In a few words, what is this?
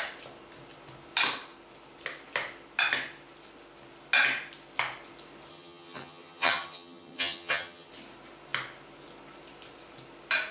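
spoon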